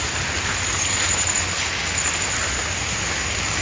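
Steady rain falling, an even hiss that does not let up.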